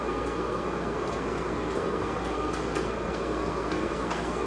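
Steady rushing noise of a restaurant dining room's air conditioning, with a few faint light clicks over it.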